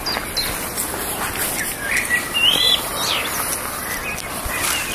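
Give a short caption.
Songbirds chirping and whistling in short scattered phrases.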